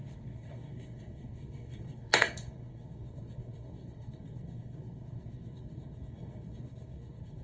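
Makeup brush working powder over the face against a low steady room hum, with one short, scratchy swish about two seconds in.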